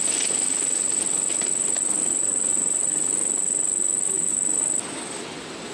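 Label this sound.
insect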